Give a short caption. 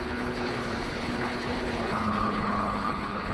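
Electric 3542 brushless motor and propeller of a Zeta Phantom FX-61 flying wing in flight, heard through its on-board camera as a steady droning hum.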